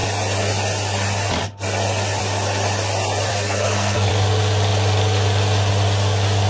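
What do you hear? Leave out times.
Bench disc sander running with a steady motor hum while a steel hammer head is held against the spinning abrasive disc, grinding its faces flat.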